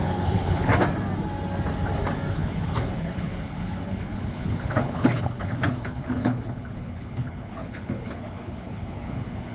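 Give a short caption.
Heavy vehicle traffic with engines running steadily and a low rumble.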